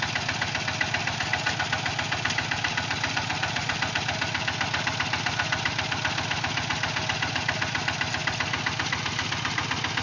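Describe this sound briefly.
Single-cylinder diesel engine of a two-wheel walking tractor idling with a steady, even chugging.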